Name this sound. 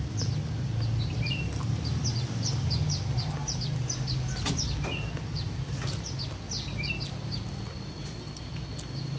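bird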